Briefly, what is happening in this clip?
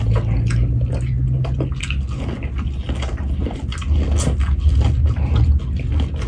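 Close-up biting and chewing of corn on the cob: a run of small, irregular crunching clicks.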